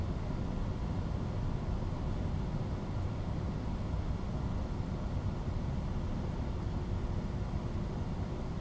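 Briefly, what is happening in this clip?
Steady cockpit noise of a Cessna Citation Sovereign (680) business jet on final approach: a constant rush of airflow over the airframe with the hum of its rear-mounted turbofans, plus a faint steady tone underneath.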